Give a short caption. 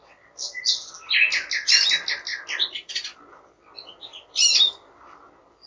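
Chorus of small finches (European goldfinch, European greenfinch and Eurasian siskin) singing in bursts of fast twittering and rapid buzzy trills, with short pauses between phrases.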